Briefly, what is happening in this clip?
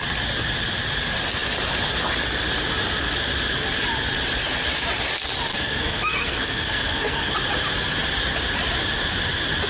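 Steady high insect drone at two pitches.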